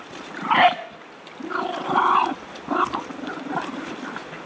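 A dog whining and yelping in a string of separate calls, the loudest about a second in.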